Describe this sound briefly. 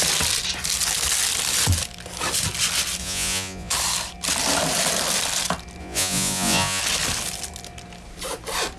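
Thin plastic bags crinkling and rustling on and off as plastic-wrapped ceiling-fan parts are handled and set down, with a few light knocks.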